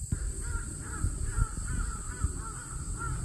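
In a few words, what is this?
crow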